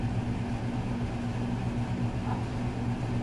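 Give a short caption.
A steady low machine hum at one unchanging pitch, over a faint hiss.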